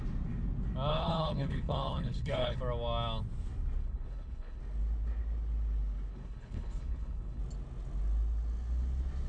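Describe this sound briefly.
Steady low rumble of a car's engine and tyres heard from inside the cabin while driving.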